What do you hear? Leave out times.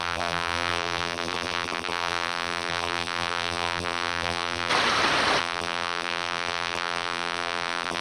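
Steady rushing of running water from a stream.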